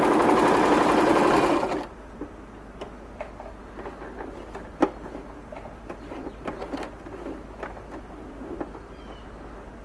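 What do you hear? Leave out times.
Electric domestic sewing machine stitching through folded waxed canvas.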